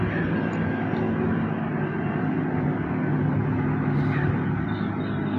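Steady drone of road traffic on the highway bridge overhead, a low engine hum with a faint hiss.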